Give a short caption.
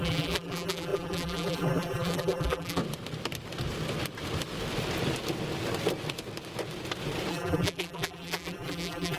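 Heavy rain and hail pelting a car's roof and windshield, heard from inside the car: a dense, steady hiss of rain shot through with many sharp clicks of hailstones striking.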